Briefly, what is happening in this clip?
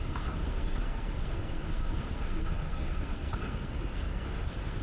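Wind rumbling on the microphone.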